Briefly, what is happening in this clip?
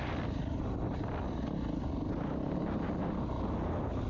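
Dirt bike engine being ridden.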